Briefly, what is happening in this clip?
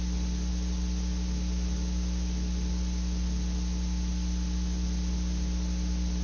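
Steady electrical mains hum with hiss.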